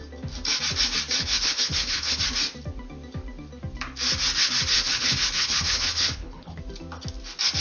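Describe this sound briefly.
Edge of a small plexiglas plate rubbed flat on a sheet of 120-grit sandpaper to clean up its edges.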